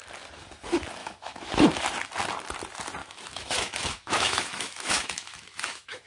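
Paper and plastic crinkling as a rolled diamond painting canvas, with its protective paper cover and bags of drills, is unrolled and pressed flat by hand. The rustles are irregular, loudest about two seconds in and in a cluster near five seconds.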